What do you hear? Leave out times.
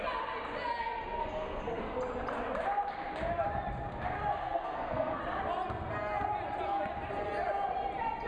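A basketball dribbled and bouncing on a hardwood gym floor, with indistinct shouts and chatter from players and spectators echoing in the gym throughout.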